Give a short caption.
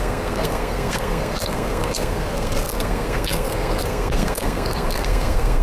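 A person chewing chicken and rice.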